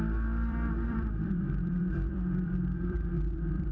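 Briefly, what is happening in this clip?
Hyundai Veloster race car's 1.6-litre four-cylinder engine heard from inside the cabin, running hard under race load. Its pitch drops and climbs again several times with the gear changes and braking through corners, over a steady rumble of road and wind noise.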